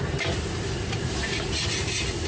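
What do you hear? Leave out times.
A long-handled metal spatula scraping and clanking irregularly against a large black wok as noodles are stir-fried, over a steady sizzle.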